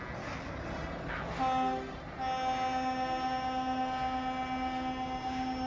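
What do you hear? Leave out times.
Truck air horn.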